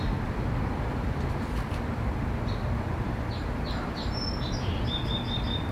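Steady low background rumble, with a bird chirping a quick run of short high notes in the middle, ending in a brief trill.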